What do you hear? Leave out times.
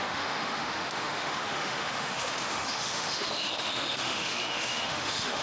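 Outdoor background hiss.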